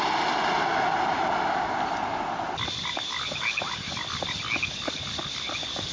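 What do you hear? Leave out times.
A car passing by on the road.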